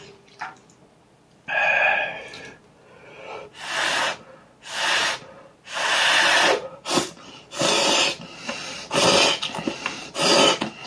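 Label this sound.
noodle slurping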